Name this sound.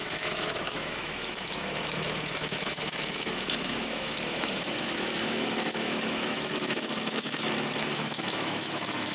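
wheel nuts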